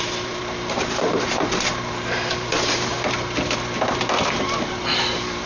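Scattered clicks, knocks and rustles of hands plugging in a soldering station and moving things about on a wooden workbench, over a steady low electrical hum.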